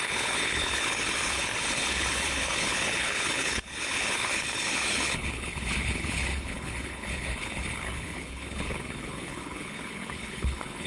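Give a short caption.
Rescue helicopter's rotor and engine noise heard close up from the open cabin door, with gusts of wind rumbling on the microphone.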